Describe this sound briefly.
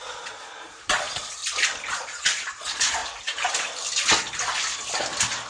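Footsteps splashing and sloshing through shallow water on a tunnel floor.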